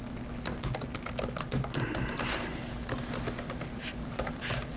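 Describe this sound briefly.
Typing on a computer keyboard.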